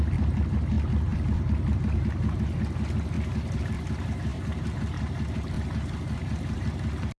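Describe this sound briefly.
Shaking table separating gold sand: a steady machine drone from its running drive, with water washing across the deck.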